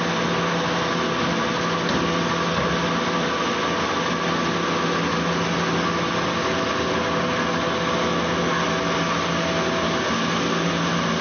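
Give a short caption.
Small atta chakki flour mill running steadily while grinding grain: the grinder is belt-driven by an electric motor, making a constant machine hum with several steady tones over it.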